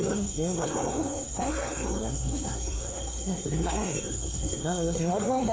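A steady high-pitched insect drone runs throughout, with people's voices talking underneath.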